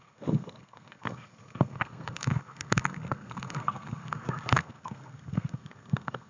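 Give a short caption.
Muffled water sounds from a camera held just under the sea surface: sloshing and gurgling, broken by many irregular sharp clicks and knocks.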